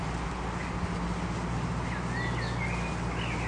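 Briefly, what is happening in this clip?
Mallard ducks quacking in short bursts over a steady low background hum.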